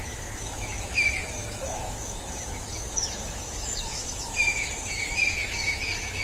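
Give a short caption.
Several wild birds calling and chirping at once over a steady high-pitched insect drone. One bird's chattering trill.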